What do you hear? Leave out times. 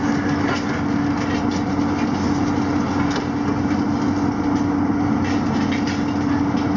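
Heavy tracked demolition excavators working: diesel engines and hydraulics run steadily under a constant hum, while a demolition grapple crunches and pulls apart concrete and masonry, with scattered cracks and the clatter of falling rubble.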